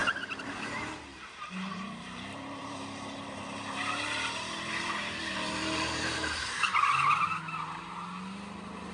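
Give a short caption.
A 2001 Mercury sedan with a locked differential doing burnouts: the engine is revved hard and held high, at times against the rev limiter, while the rear tyres spin and squeal on the pavement.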